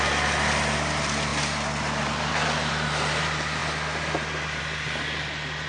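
Polaris Ranger 6x6 utility vehicle's engine running steadily as it pulls away towing the hood sled, growing gradually fainter, over a steady hiss.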